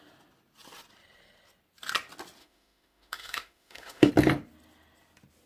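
Handheld 3/4-inch lever circle punch cutting small circles from red patterned paper: a few short, sharp clacks with paper rustling between them. The clack about four seconds in is the loudest, with a dull thud.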